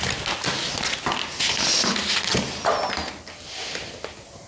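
Tarot cards being handled on a table: soft taps and rustling slides as cards are picked up and laid down, dying away after about three seconds.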